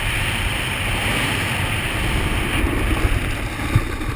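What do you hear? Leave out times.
Snowboard sliding over groomed snow with wind rushing past a helmet-mounted GoPro Hero2, a steady hiss and rumble. The hiss fades as the board slows to a stop.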